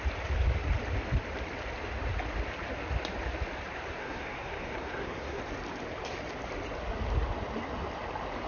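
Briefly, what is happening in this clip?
Shallow rocky creek babbling steadily over stones, with a few low thumps and faint clicks now and then.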